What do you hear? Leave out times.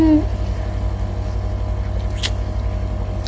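A steady low hum.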